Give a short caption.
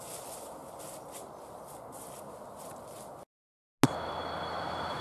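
Steady outdoor background noise with faint rustling steps on dry leaves. After a brief cut to silence and a click, a van drives past on the lane.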